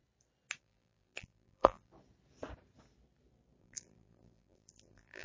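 A few faint, scattered clicks, the loudest about one and a half seconds in, then a short breath-like hiss near the end.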